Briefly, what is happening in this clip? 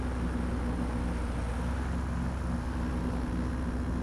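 Paramotor engine running steadily at idle, a low drone with wind rushing past the microphone.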